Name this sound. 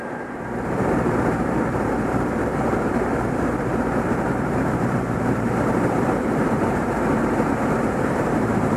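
aircraft engine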